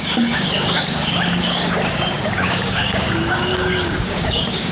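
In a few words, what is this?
water splash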